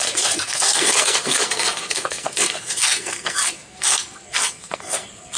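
Potato chips and wafers being crunched and chewed by two people, a dense run of crisp crunches that thins out into spaced crunches with short pauses after about three and a half seconds.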